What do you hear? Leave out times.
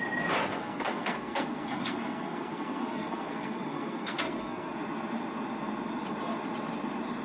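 Inside a DLR B2007 Stock railcar.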